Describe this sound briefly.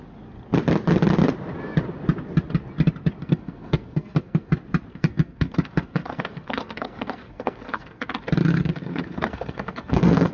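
Fireworks display: a rapid, dense string of bangs and crackles from comets and small shells, with heavier booms several times.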